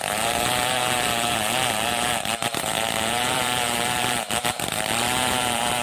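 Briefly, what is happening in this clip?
Stihl 070 two-stroke chainsaw running at high revs while ripping lengthwise through a log, its pitch wavering as the chain bites.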